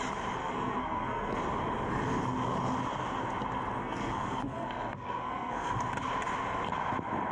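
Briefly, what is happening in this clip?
Ice hockey play heard from the goal net: skate blades scraping the ice and sticks clacking over a steady rink hum.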